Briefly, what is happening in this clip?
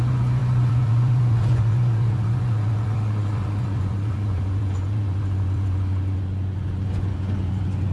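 Chevrolet K30 squarebody pickup's V8 engine pulling steadily under a heavy load of wood, heard from inside the cab.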